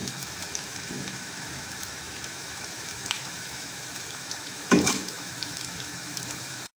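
Cornflour-coated potato sticks deep-frying in hot oil in a kadai over a high flame: a steady sizzle of vigorous bubbling. A brief knock about four and a half seconds in, and the sound cuts off suddenly near the end.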